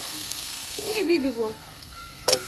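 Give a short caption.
Metal spatula scraping and stirring grated coconut and sugar in an aluminium pan, with a light sizzle as the coconut filling cooks.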